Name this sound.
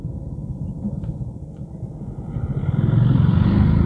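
motorcycle engine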